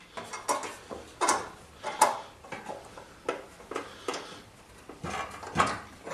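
Hand lever-operated louver tool being worked on a steel splash pan: about ten irregular sharp metallic clicks and knocks as the handle is levered and the sheet flexes. The loudest knock comes a little over one and a half seconds in, and another near the end.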